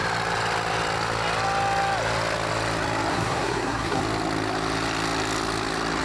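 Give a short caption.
Tractor engines running steadily under a continuous engine drone.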